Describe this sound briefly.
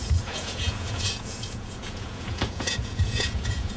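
Objects being picked up, moved and set down among shelves and crates: scattered clinks, knocks and rustles.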